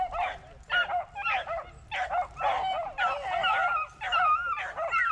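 Beagles baying on a rabbit's trail, several dogs' voices overlapping in quick, repeated yips and bays.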